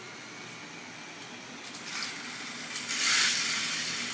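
K'Nex roller coaster car rolling down from the top of the lift along the plastic track, a rushing rattle. It builds about one and a half seconds in, is loudest about three seconds in, then fades.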